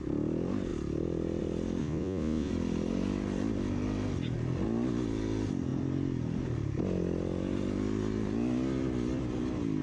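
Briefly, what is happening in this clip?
Yamaha off-road dirt bike engine under hard riding, revving up and down continuously as the throttle opens and closes.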